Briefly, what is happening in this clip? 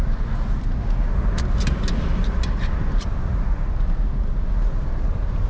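Car cabin noise while driving: a steady low rumble of engine and tyres with a few light rattles.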